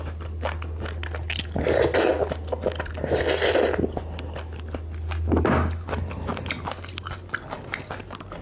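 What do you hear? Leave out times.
Close-miked eating sounds of beef bone marrow being sucked out of sauce-coated bone sections: wet chewing and lip smacks, with several louder sucking slurps.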